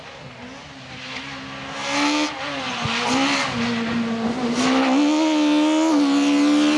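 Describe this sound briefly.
Peugeot 306 Maxi rally cars' high-revving two-litre four-cylinder engines at full throttle over several passes, the revs climbing through the gears and dropping sharply on the downshifts into corners.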